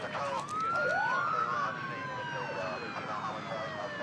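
Police sirens wailing: two overlapping wails rise in pitch in the first second and a half, then a long tone slowly falls.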